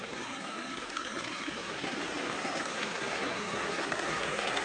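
Rivarossi HO-scale model of a Union Pacific 4-6-6-4 Challenger running along the track: the steady mechanical running noise of its electric motor and its wheels on the rails, slowly growing louder as it passes close by.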